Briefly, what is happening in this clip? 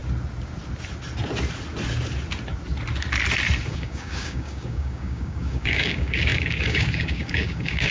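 Hands handling small plastic toy pieces.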